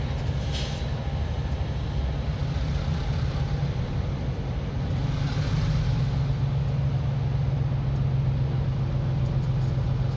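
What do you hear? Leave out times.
Diesel locomotive rumbling steadily at idle.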